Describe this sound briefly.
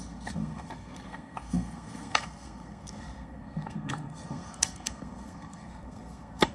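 Irregular light clicks and ticks of a screwdriver turning out the screws of a small portable air compressor's cylinder heads, metal on metal, with a few sharper clicks now and then.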